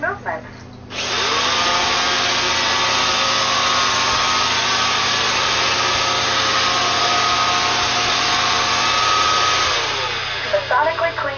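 iRobot Roomba 530 robot vacuum starting up about half a second in: its motor whine rises and settles into a steady running noise of vacuum motor and brushes, which fades away near the end as it stops.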